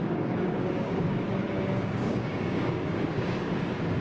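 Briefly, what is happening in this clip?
Vintage tram running along the track, a steady noise of the car in motion.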